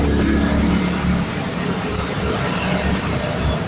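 A low, steady rumble, heaviest in the first second or so, with a short sharp click about halfway through.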